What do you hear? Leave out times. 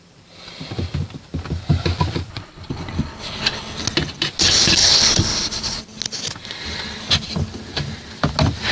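Irregular rubbing and scraping with scattered sharp clicks: hands working among the pedal-box parts under a car's dashboard, with the hand-held camera brushing and knocking as it moves.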